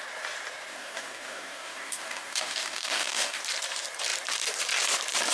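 Plastic shrink-wrap on a vinyl record sleeve crinkling and tearing as it is picked at and peeled off by hand. It is faint at first, then comes in louder, irregular crinkles from about halfway through.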